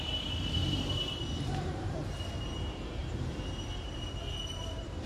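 Street traffic noise: a steady low rumble of passing vehicles with a high squeal that comes and goes several times.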